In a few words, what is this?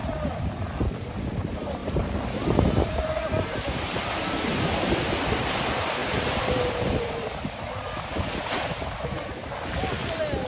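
surf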